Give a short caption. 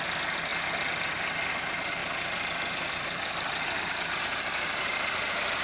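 Massey Ferguson 385 tractor's four-cylinder diesel engine running steadily while driving a wheat thresher through its PTO shaft, the thresher adding a continuous rushing drone.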